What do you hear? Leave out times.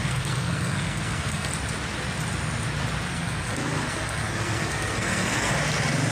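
Steady light drizzle falling on roofs and surfaces, an even hiss of rain.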